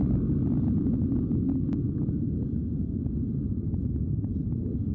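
Several dirt bike engines idling and running together, the nearest a 250cc four-stroke single on a Pitster Pro LXR250f, in a steady low rumble.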